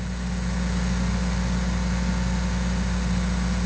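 Steady low electrical hum with faint hiss, swelling slightly in the first second and then holding level.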